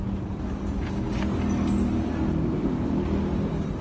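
A low, steady mechanical hum, like an engine, that swells through the middle, with a few faint clicks about a second in.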